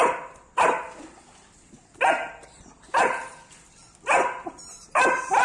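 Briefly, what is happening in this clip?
A puppy barking repeatedly.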